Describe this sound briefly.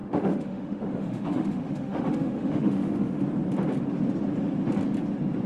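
JR Kyushu BEC819 series battery electric train running, heard from inside the passenger car: a steady wheel-on-rail rumble with frequent short clicks from the track.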